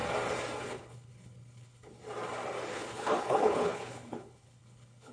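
Pencil scratching on cedar strips as a line is drawn along a thin wooden batten, in two strokes: a short one at the start and a longer one about two seconds in.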